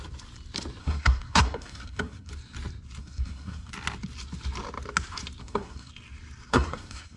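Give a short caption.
Hand-work sounds at a steel workbench: scattered clicks, clinks and knocks of metal parts and tools being handled as a hydraulic cylinder part is wrapped in duct tape and set in a vise. A few sharper knocks stand out.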